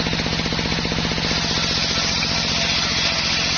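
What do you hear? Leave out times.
Homemade bench circular saw running steadily while ripping waru (sea hibiscus) wood into battens.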